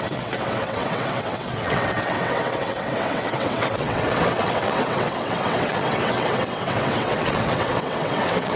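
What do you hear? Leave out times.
Machine tool cutting metal while a large gear is being machined: a steady, high-pitched squeal over a rough cutting noise.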